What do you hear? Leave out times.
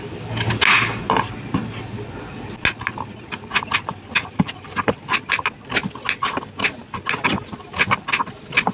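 Kitchen knife chopping pumpkin into cubes on a wooden cutting board.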